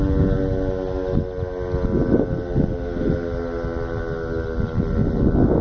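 Outdoor civil defense warning siren sounding a steady, multi-pitched tone during a test, fading out about five seconds in. Wind buffets the microphone throughout and is strongest near the end.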